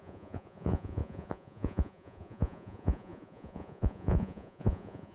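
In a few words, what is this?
thumps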